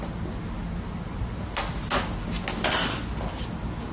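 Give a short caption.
Chalk on a chalkboard as characters are written.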